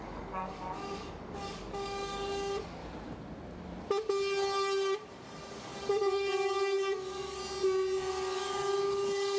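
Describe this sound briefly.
Trucks in a passing convoy sounding their air horns over the rumble of their diesel engines.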